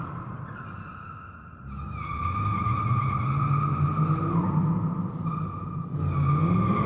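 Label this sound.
tire squeal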